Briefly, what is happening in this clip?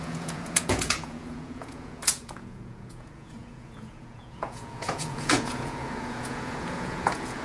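Kitchen cabinet doors and the handheld phone being handled, making scattered sharp clicks and knocks over a steady low hum.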